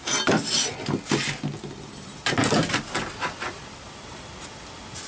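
Hand tools handled on a workbench: scratching and scraping as a pencil and tape measure work over an aluminium sheet, then a louder sudden clatter about two seconds in as a flat steel bar is set down on the sheet, with a few lighter knocks after it.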